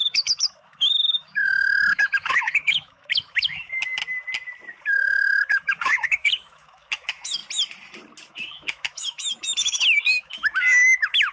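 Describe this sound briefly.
White-rumped shama (murai batu) singing in quick, varied phrases of whistles, trills and harsh chattering notes, with short pauses between phrases.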